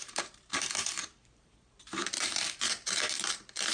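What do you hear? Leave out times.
Dry beach sand crunching loudly as a metal tool presses and drags through it on sandpaper.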